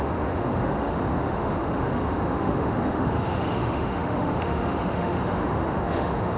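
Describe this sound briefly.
Steady rumbling background noise with no clear source.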